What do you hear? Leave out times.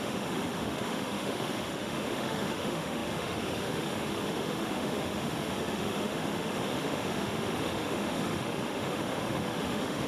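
A 75-tonne kerosene and liquid-oxygen rocket engine for the Korean launch vehicle firing on a ground test stand, heard from a distance as a loud, steady rushing noise that holds constant without change.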